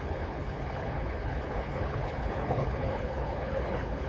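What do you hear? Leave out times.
Running noise of an E233 series electric train heard from inside the passenger car: a steady rumble of wheels on rail, with the Mitsubishi IGBT VVVF inverter's faint motor whine.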